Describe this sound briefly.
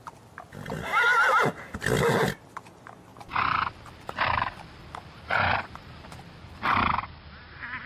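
Horse neighing repeatedly.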